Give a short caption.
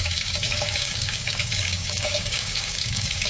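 Batter-coated tofu deep-frying in a wok of hot oil: a steady sizzle with fine crackling.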